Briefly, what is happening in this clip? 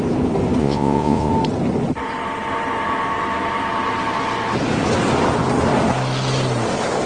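Car driving: steady engine and road noise that changes abruptly several times.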